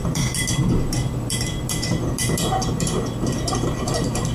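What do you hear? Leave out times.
Metal tweezers holding a penny, shaken in a glass cup of salt-and-vinegar solution, clinking and rattling against the glass: many quick, irregular clinks.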